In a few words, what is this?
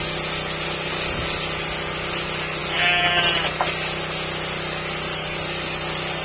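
sheep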